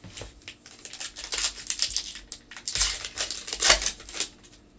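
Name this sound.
card pack wrapper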